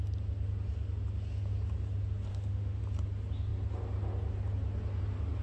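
A steady low hum, with a few faint clicks and soft rustling over it.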